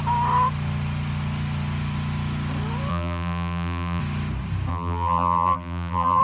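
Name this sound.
chicken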